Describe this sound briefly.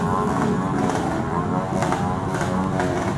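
Dense crowd of motorcycles on a jammed street, many engines running and revving at once in a steady din.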